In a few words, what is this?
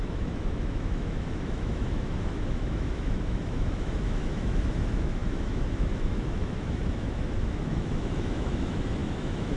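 wind noise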